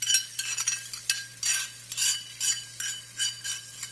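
A spoon scraping and tapping against a small tempering pan to knock the fried mustard seeds and curry leaves into the sambar: a run of short ringing metallic clinks, two or three a second, over a steady low hum.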